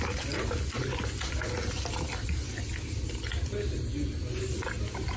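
Dog eating from a stainless steel bowl: faint chewing and scattered clicks of food against the bowl, over a low rumble.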